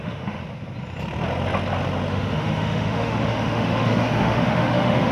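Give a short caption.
JCB backhoe loader's diesel engine working under load as the front bucket pushes into a pile of stones, its note rising and falling several times as the operator revs it up and eases off.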